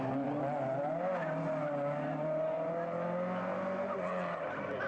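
Rally car engine revving hard as the car drives away along the stage, its pitch wavering up and down with the throttle and dropping near the end.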